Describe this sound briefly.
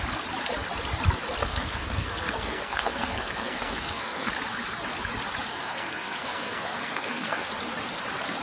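Shallow mountain stream running over rocks and pebbles: a steady rushing and trickling of water.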